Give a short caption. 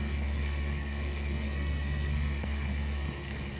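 A light single-engine piston airplane's engine and propeller drone steadily, heard inside the cabin.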